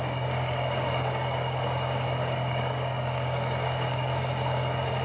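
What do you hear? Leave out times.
Internal combustion engine and geared driveline of a two-foot gauge geared locomotive running steadily along the track, heard from beneath the frame.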